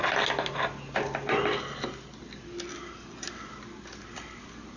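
Cone wrench and adjustable wrench clinking against each other and the lock nut as the lock nut is tightened down against the cone of a rear bicycle hub: a quick run of metal clinks over the first two seconds, then a few faint ticks.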